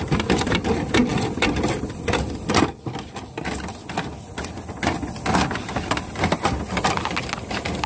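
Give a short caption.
Fast, continuous mechanical clattering from dryer vent cleaning, typical of a rotary rod and brush spinning in the vent duct, with a steady hum underneath.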